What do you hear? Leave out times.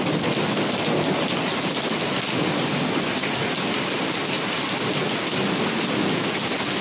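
Heavy rain falling steadily, with many fine drop ticks close by, and thunder rumbling.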